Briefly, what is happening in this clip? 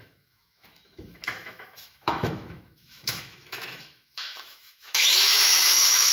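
A few knocks.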